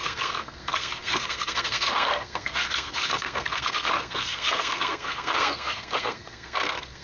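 Small brush scrubbing a wet terracotta saucer in quick back-and-forth strokes, in bouts with short pauses between them.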